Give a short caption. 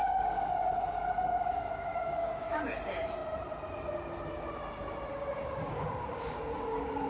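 Singapore MRT train running, heard from inside the carriage, with a steady electric motor whine over the rumble of the ride.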